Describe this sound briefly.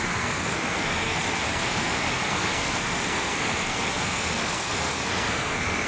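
Small waterfall pouring into a rocky pool.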